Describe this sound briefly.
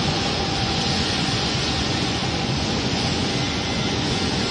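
Steady factory-floor noise from a gantry robotic welding line at work.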